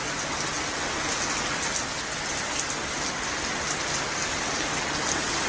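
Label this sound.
rain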